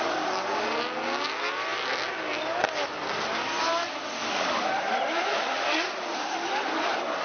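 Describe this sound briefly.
Several drift cars sliding in tandem, engines revving up and down in quick overlapping swings, with tyre squeal from wheels spinning in the slide.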